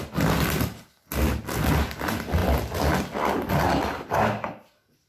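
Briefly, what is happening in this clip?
A long knife sawing back and forth through the crunchy crust of a sourdough loaf on a wooden cutting board.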